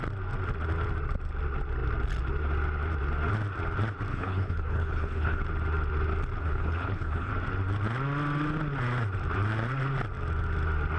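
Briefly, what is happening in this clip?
Motocross bike engine heard up close from its rear fender, revving up and falling off again and again as the bike is ridden hard over rough ground, with a few sharp knocks from the bumpy ride.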